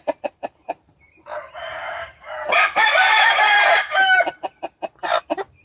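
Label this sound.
rooster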